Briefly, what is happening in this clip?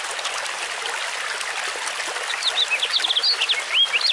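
Steady hiss of a running stream.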